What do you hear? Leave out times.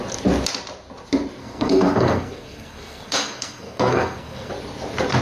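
Clatter and scraping of hard plastic fan parts handled with a screwdriver and pliers while an old table fan's base is taken apart, in a string of irregular knocks and scrapes.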